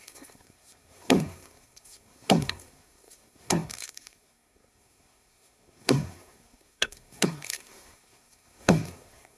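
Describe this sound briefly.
Forged 'Burunduk' felling axe on a 75 cm handle chopping into the trunk of a dry standing fir.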